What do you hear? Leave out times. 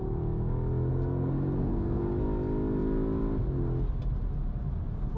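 Audi S3's turbocharged 2.0-litre four-cylinder, fitted with a Racingline turbo inlet and intake hose, heard from inside the cabin under hard acceleration.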